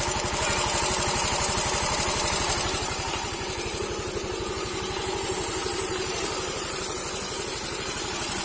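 Yamaha Mio M3 125 scooter's single-cylinder four-stroke engine idling steadily with its exhaust fitted. It runs smooth on a freshly fitted cylinder block and piston, replacing a set that had run rough after the engine ran out of oil.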